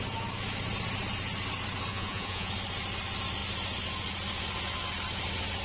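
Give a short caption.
Homemade band sawmill running steadily as it saws a wadang log, a low machine hum under the even hiss of the blade.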